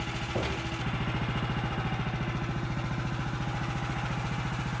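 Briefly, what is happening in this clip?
Woodland Mills HM130max portable bandsaw mill: its gas engine running steadily under load while the band blade is pushed through a log, with a few brief sharp clicks. The blade is an old, partly dull one, the kind that leaves wavy cuts.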